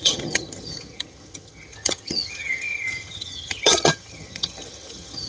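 Metal spoon clinking and knocking against a metal camping pot while pasta is stirred. There are a few sharp clinks, and the loudest two come close together about four seconds in.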